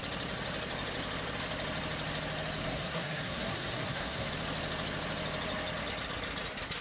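1926 Ford Model T's four-cylinder flathead engine running steadily on its magneto ignition, with rapid, even firing pulses, as the car creeps forward under its own power.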